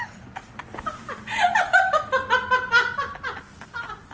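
A person laughing: a quick run of ha-ha bursts starting about one and a half seconds in and ending about two seconds later, with a few light clicks scattered around it.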